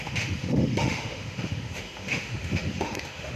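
Tennis ball struck by a racket during a rally: sharp pops, one right at the start and another about a second and a half later, with fainter ones after.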